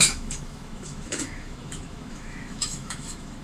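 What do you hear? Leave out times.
Stainless steel dishes and a spoon clinking as a man eats rice by hand: scattered sharp clinks.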